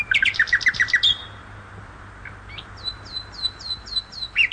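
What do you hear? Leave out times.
Recorded birdsong played from a portable radio-cassette player hung under a birdhouse: short chirping trills repeat.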